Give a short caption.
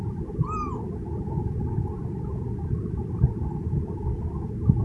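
A kitten mewing.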